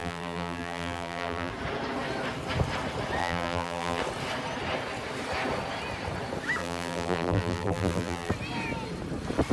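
Small waves washing and breaking onto a pebbly shore, with wind buffeting the microphone; several sharp louder bursts near the end.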